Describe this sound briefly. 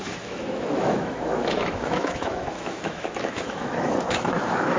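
BMX bike tyres rolling on a concrete bowl, the noise swelling and fading as the bike carves through the transitions.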